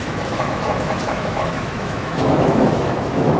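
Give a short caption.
Heavy rain pattering steadily on a roof.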